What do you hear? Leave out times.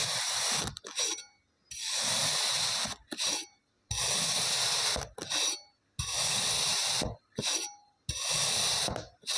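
Kinetic sand being sliced with a wavy metal crinkle cutter, heard close up through a microphone clipped to the tool.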